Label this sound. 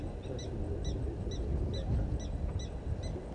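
bird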